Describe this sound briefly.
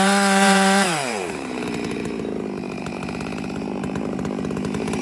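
Two-stroke chainsaw felling a dead standing tree.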